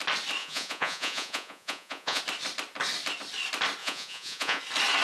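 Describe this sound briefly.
Chalk writing on a blackboard.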